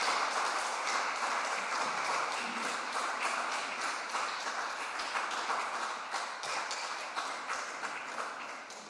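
Audience applauding: many hands clapping densely, then thinning and dying away near the end.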